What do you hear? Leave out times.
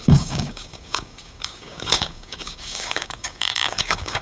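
Fingers and long nails handling and opening a thin white cardboard box: scattered taps, clicks and scraping.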